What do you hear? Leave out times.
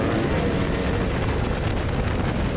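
Yamaha YZ465 two-stroke motocross engine revving up and down as the rider races the track, heard from a helmet camera, with other vintage dirt bikes running close by.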